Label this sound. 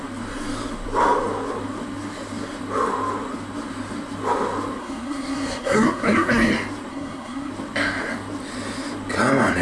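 breathing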